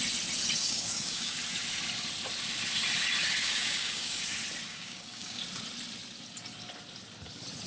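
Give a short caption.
Flounder fillets frying in hot vegetable oil in a skillet.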